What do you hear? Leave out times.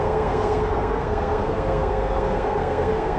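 Passenger train running on the rails: a steady, loud rumble with a constant hum.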